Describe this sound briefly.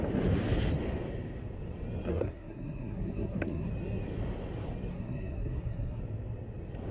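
Airflow buffeting the action camera's microphone in flight under a paraglider: a loud, steady wind rumble.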